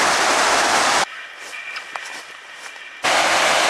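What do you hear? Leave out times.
Rushing, splashing river water, loud and steady.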